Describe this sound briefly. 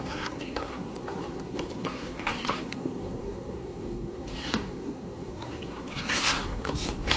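A book's paper pages being turned and handled.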